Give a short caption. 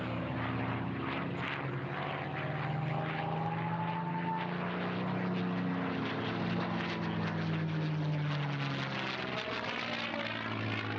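North American P-51D Mustang's Packard Merlin V-12 engine and propeller running at display power in flight.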